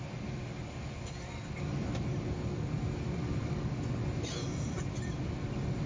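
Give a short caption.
Steady low drone inside the cabin of an Airbus A330-200 airliner standing on the ground, the hum of its air-conditioning and ventilation.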